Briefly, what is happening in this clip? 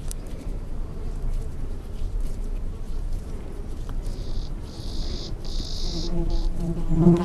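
An insect buzzing close by.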